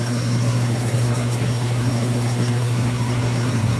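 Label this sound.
hum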